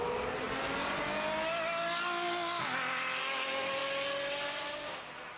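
Apollo Intensa Emozione's naturally aspirated V12 accelerating hard past. The pitch climbs, drops sharply with an upshift about two and a half seconds in, climbs again, then fades as the car pulls away.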